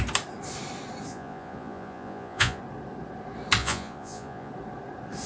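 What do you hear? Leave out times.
Keys pressed on a Geekstar × Deck Hassium Pro 108 mechanical keyboard with blue clicky switches.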